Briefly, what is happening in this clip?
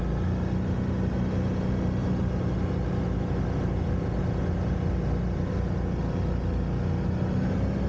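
Quad bike (ATV) engine running continuously, its pitch rising and falling several times as the throttle is opened and eased.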